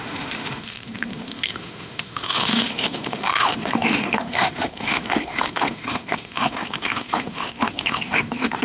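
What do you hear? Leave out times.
Close-up crunching and chewing of crispy BBQ Golden Olive fried chicken breast: the fried batter crackles with each bite and chew.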